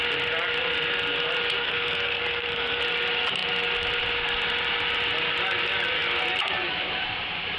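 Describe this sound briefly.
Burgmaster turret drill press running: a steady machine drone with a constant whine.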